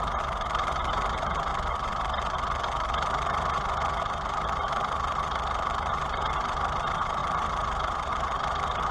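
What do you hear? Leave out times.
Farmall H tractor's four-cylinder engine idling steadily, heard up close at the carburetor.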